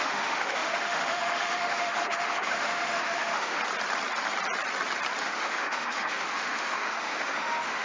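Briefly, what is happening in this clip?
A large hall audience applauding.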